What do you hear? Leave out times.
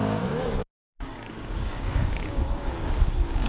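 Dirt bike engines revving up and down as riders pass one after another, the pitch rising and falling with the throttle.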